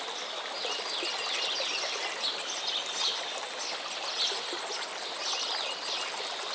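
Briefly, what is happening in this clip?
Stream water flowing and gurgling steadily.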